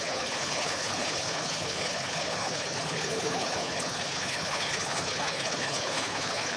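Mangusta 108 motor yacht's engines running steadily as it backs in stern-first to moor, a low rumble mixed with the churn of its propulsion wash in the water.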